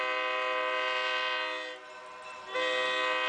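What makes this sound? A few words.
train horn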